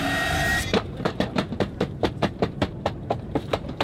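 A child kicking the back of an airliner seat over and over: rapid, even thuds about five or six a second, starting about a second in after a brief steady hiss.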